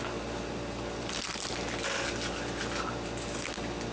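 Clear plastic figure packaging crinkling and crunching as it is handled, in a few short bursts about a second and a half, two, and three and a half seconds in.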